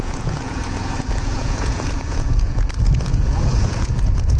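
Heavy rain pouring, with wind rumbling on the microphone; the low rumble grows stronger about three seconds in.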